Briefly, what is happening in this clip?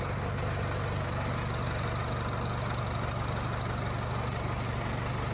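Land Rover Series 2a diesel engine idling steadily with diesel knock, its injector pump timing just advanced a little.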